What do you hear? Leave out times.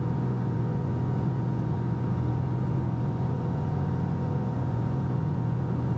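Cabin drone of a Cessna 182RG's six-cylinder piston engine and propeller in steady flight: a loud, even low hum with a thin steady whine above it.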